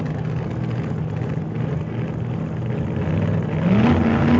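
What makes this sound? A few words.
car engine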